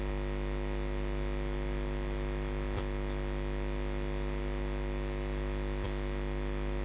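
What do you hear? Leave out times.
Steady electrical mains hum, a low buzz with many overtones, picked up on the recording.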